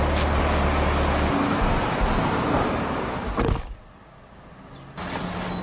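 A person getting into a car through its open door, with a sharp knock about three seconds in and another near the end as the door and seat are bumped. Before that comes a steady low hum that stops about a second in.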